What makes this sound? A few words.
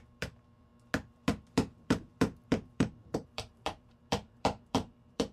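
hammer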